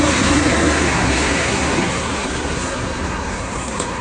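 Street background noise with a low traffic rumble that fades after about a second, and one short click at the very end.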